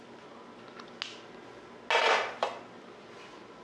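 A small plastic remote control being picked up and handled against a hard surface: a light click about a second in, then a brief clatter with a short second knock a little after two seconds.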